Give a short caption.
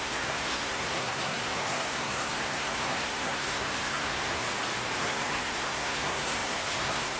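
Rain falling steadily, a loud even hiss, with a few faint ticks over it.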